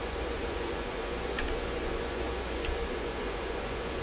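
Steady low hum and hiss of background noise, with two faint computer clicks about a second and a half and three seconds in, as a domain search is entered on a website.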